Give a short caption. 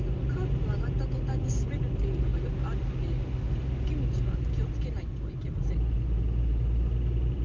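Car cabin noise while driving on a wet, slushy road: a steady low drone of engine and tyres.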